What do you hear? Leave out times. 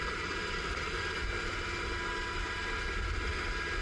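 Helicopter turbine engines and rotor running steadily in a hover, heard at the open cabin door.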